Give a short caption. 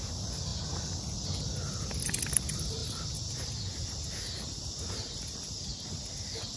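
Steady chirring of insects over a low rumble of wind on the phone's microphone.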